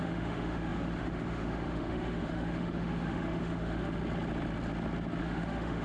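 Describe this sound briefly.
Landini Trekker 85 crawler tractor's Perkins diesel engine running steadily while the tractor pulls a roller across a field. It has an even, unchanging drone.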